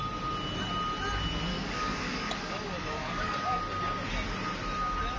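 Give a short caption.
Heavy machinery working rubble: a front loader's engine running with its reversing alarm beeping steadily in one tone, over crowd voices.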